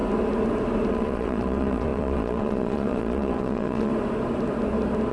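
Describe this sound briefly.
Steady drone of a Diamond DA40's engine and propeller heard inside the cockpit on final approach.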